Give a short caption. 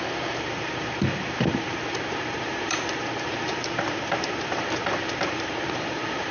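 Scattered handling noises: clicks and knocks.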